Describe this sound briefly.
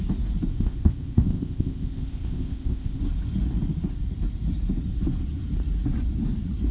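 Heritage railway train running along the line: a steady low rumble from the wheels and running gear, with faint clicks as the wheels pass over rail joints.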